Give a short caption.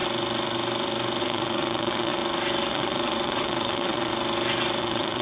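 A steady mechanical whirring hum with a few faint clicks scattered through it.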